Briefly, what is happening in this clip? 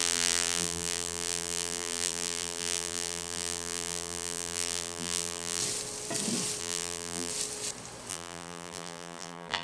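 Ground meat and diced onion frying in a nonstick pan.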